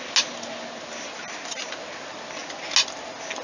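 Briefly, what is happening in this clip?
Paper and card being handled, laid down and pressed flat by hand on a tabletop while gluing paper squares onto a card box.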